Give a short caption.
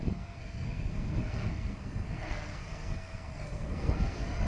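Gusty wind buffeting the microphone, with the whine of a flybarless Align T-Rex 250 electric RC helicopter wavering up and down in pitch as it flies.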